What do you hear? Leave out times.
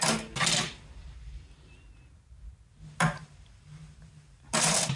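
Plastic toy parts being handled and set down, with scattered clicks and knocks and the crinkle of a small plastic parts bag.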